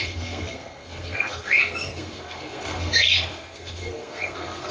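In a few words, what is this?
bird flock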